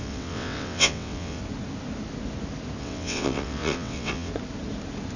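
Light clicks and taps of small metal soldering tools against model railroad track while a feeder wire is soldered to the rail: one sharp click about a second in, then a quick cluster of faint clicks around four seconds, over a faint steady hum.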